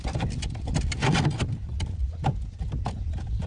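Scattered metal clicks and knocks from hands working at the bell housing of a VW Kombi's transaxle, with a louder clatter about one and a half seconds in and a sharp click a second later, over a low steady rumble.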